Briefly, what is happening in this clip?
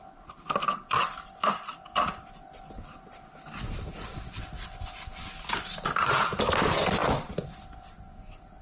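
Crumpled paper ball rustling and crackling in a cardboard toilet-roll tube as a cat paws at it: a few short scratchy crackles.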